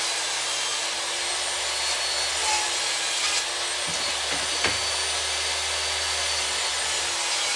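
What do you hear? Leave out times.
Portable jobsite table saw running and ripping narrow strips of wood. It makes a steady machine noise with a tone that wavers in pitch as the stock is fed through, and there are a couple of short knocks.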